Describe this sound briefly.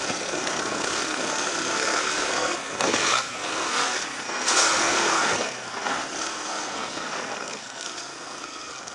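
Off-road motorcycle engine heard from on the moving bike, the throttle opened and closed so the engine rises and falls in several surges.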